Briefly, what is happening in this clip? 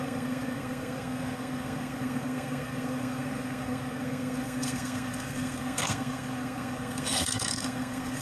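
Homemade BGA rework station running with a steady hum, while a graphics card sits on its preheater.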